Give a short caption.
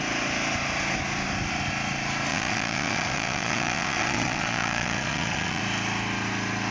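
A ride-on lawn mower's engine running steadily at an even pitch.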